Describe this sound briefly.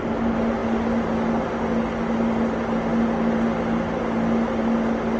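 Thermomatic Desidrat Exclusive dehumidifier running: a steady low hum with an even rush of air from its fan.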